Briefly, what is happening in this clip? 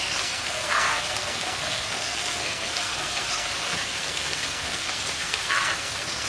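Steady rain falling on leaves and surfaces, with birds chirping again and again through the rain.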